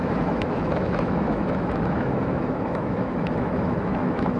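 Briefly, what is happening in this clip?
Steady rumble of bicycle tyres rolling over a rough forest path, with wind on the microphone and scattered small clicks and rattles.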